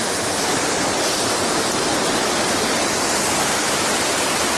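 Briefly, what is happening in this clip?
Mountain stream rushing down small cascades over rocks in a gorge: a steady, unbroken rush of water.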